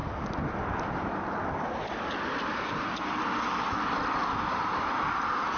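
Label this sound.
road traffic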